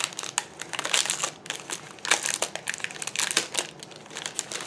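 Clear plastic wrapping crinkling as hands handle it and open it, in irregular rustles and sharp crackles.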